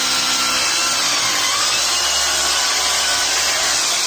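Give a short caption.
Rotary hammer drill with a masonry bit boring a hole into a plastered wall for a wall plug.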